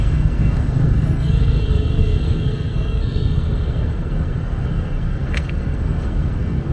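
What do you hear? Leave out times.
Busy city street traffic.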